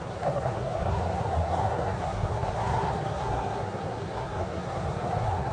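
Wind blowing steadily across a camcorder microphone: a continuous rushing noise with a low rumble underneath.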